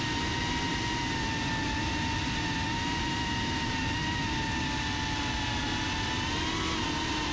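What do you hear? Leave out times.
FPV quadcopter's brushless motors and propellers whining at a steady pitch over a rush of prop noise.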